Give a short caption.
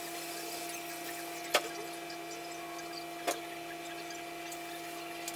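Dishes being washed at a kitchen sink.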